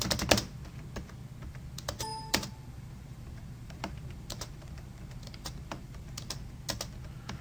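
Clicking at a computer as checkboxes are ticked one by one: a fast run of clicks at the start, then single clicks spaced through the rest. A brief pitched tone sounds about two seconds in, over a steady low hum.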